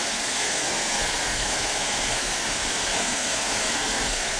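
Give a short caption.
Waterfall.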